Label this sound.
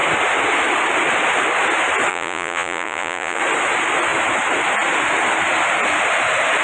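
rain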